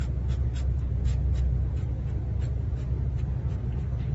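Foam brush stroking and dabbing paint onto the painted wooden face of a sled: short, soft scratchy swishes, about three a second, over a steady low hum.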